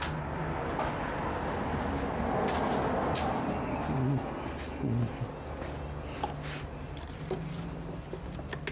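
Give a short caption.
Scattered sharp clicks and light knocks of metal parts being handled as an outboard's removed cylinder head is turned over in gloved hands, over a steady low hum.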